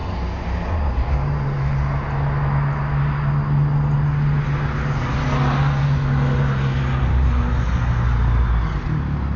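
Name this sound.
engine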